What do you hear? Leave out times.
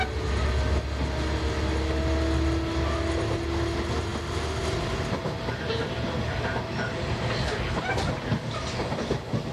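Sotetsu 5000 series electric motor car running under power: the Toyo Denki VVVF inverter and traction motors with right-angle cardan drive whine in several tones that climb slowly in pitch as the train gathers speed.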